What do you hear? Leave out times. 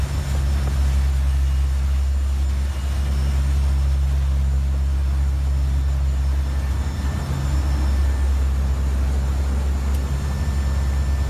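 Aircraft engines running steadily, heard inside the cockpit: a loud, even low hum with faint steady high-pitched tones above it.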